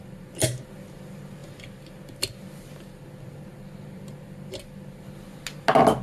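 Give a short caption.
Small metallic clicks and clinks of a disc detainer padlock and its pick being handled, scattered and irregular.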